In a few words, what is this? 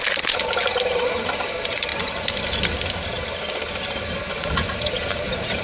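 handling noise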